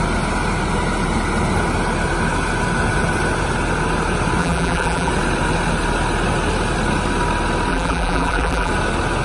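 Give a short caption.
Sugarcane harvester's engine running steadily at a constant pitch while the machine works through standing cane, a low hum under an even wash of mechanical noise.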